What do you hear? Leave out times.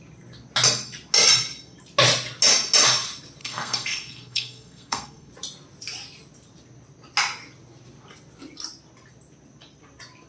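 Metal spoons clinking and scraping against plates while parotta is cut up and scooped.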